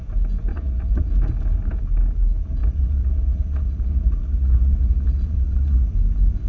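Off-road Jeep rumbling along at low speed over a rutted dirt track, a steady low drone of engine and drivetrain with scattered small knocks and rattles from the bumpy ground.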